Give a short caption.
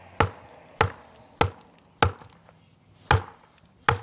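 A wooden baton striking the spine of a TOPS El Chete chopper, driving the blade down into a thick round of tough wood.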